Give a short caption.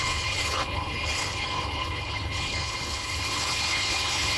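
Bench brake lathe running with a Zimmermann brake disc spinning on its arbor: a steady motor hum with a steady whine.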